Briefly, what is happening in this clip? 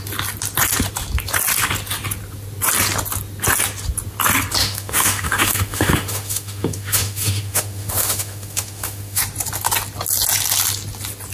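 Glossy slime popping and crackling as hands press and peel it out of a silicone honeycomb mold.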